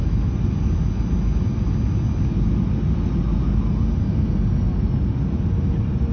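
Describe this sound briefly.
Cabin noise of a jet airliner on final approach: a steady low rumble of engines and airflow with a faint high whine.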